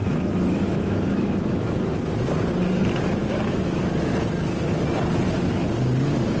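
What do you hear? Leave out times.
Motorboat and jet ski engines running at speed, their pitch wavering up and down, over the steady rush of water and spray.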